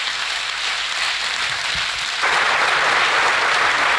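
A large seated audience applauding, the clapping swelling louder about halfway through.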